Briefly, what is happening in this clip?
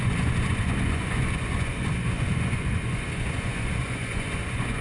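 Honda Forza 125 scooter riding along at steady speed: wind rushing over the handlebar-mounted camera's microphone mixed with the scooter's running engine and tyre noise.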